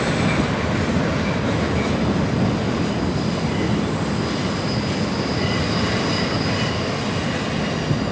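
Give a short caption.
Intermodal freight cars of a BNSF train rolling past on a curve: a steady rumble of steel wheels on rail, with high-pitched wheel squeal coming and going throughout.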